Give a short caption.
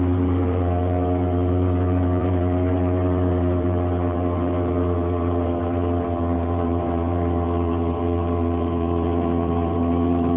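Yamaha 5 hp single-cylinder two-stroke outboard motor running steadily at speed under load, pushing the boat along.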